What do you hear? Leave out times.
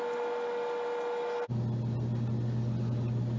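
Steady electrical hum with a high whine.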